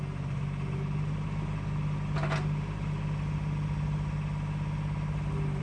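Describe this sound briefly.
Komatsu PC05-6 mini excavator's three-cylinder diesel running steadily while the boom and arm are worked.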